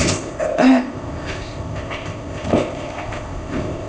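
A few brief handling noises at a kitchen stove, with one sharp click about two-thirds of the way through.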